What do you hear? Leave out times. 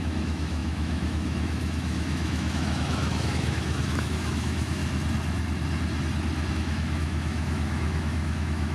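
Diesel engine of a LiuGong motor grader running steadily under load with a deep drone.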